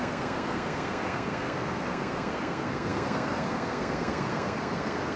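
Breaking ocean surf: a steady, even wash of waves with no single crash standing out.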